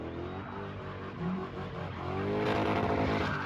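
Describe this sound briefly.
Car spinning doughnuts on smoking tyres: the engine revs up and down again and again in rising and falling sweeps, with tyre squeal.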